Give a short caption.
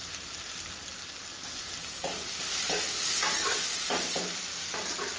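Chopped onions sizzling in hot oil in a kadai while a steel ladle stirs them, clinking and scraping against the pan.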